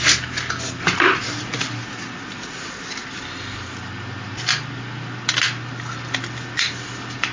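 Scattered sharp plastic clicks and knocks, about six of them, the loudest about a second in, as AA batteries are handled and fitted into the battery compartment of a small black accessory. A low steady hum runs underneath.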